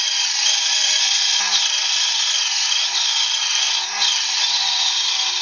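Bandsaw blade cutting through a thick oak blank: a steady sawing noise with a high whine that wavers in pitch.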